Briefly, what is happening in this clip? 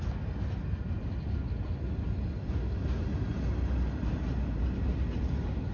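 Canadian Pacific freight train cars rolling past close by: a steady, loud rumble with occasional wheel clicks.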